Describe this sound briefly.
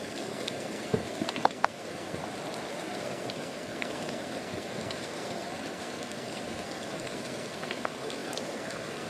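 Wildfire burning through conifer forest: a steady crackling hiss with scattered sharper pops.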